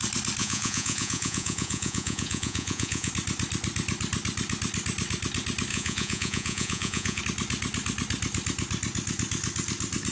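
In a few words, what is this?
engine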